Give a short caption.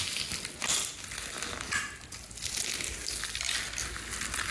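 Clear slime loaded with foam beads, glitter and sequins being squeezed and kneaded by hand.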